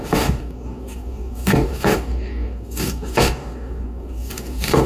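Kitchen knife slicing through a red onion and knocking on a wooden cutting board: sharp strikes, mostly in pairs, about every second and a half.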